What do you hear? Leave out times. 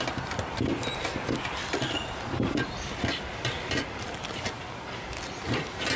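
A knotted cotton bandana bundle being untied and opened by hand: cloth rustling with scattered light knocks and clicks as the packed contents shift, a tin can among them.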